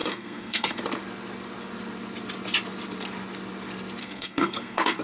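Light metal clicks and clinks of a Stanley Bailey No. 4 hand plane being taken apart by hand: the lever cap released and the blade with its chipbreaker lifted out. A few scattered clicks, then a quick run of sharper clinks near the end.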